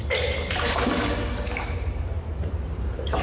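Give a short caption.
A person retching and bringing up drunk water during Kunjal Kriya, the yogic cleansing practice, induced with fingers in the throat.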